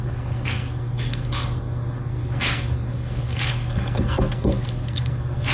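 Blue-tongued skink biting and mouthing a live hornworm: soft rustles and two sharp clicks close together about four and a half seconds in, over a steady low hum.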